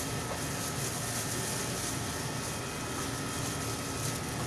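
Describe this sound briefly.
Steady background hum and hiss of running machinery, with a faint steady high whine over it.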